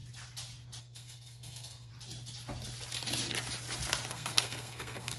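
Paper rustling and scuffing under a hand as a painted leaf is pressed onto paper and paper is handled, with a few light clicks and taps that get busier about halfway through. A steady low hum runs underneath.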